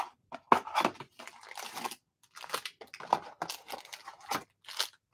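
Plastic wrapping on trading-card boxes and packs being torn and crinkled: a run of short, irregular rustles and tears, the loudest about half a second in.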